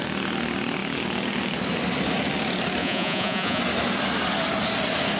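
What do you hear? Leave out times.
Several small go-kart engines running flat out as the karts lap a dirt oval.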